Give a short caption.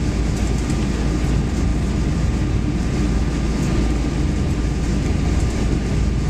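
Steady cabin noise of a Boeing 777-200ER moving on the ground: a loud, even rumble of the running engines and airframe.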